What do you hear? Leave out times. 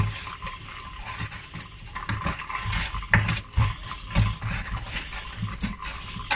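A gloved hand rubbing seasoning into raw mackerel steaks on a baking tray: wet, irregular handling sounds of soft slaps and knocks as the pieces are turned and pressed.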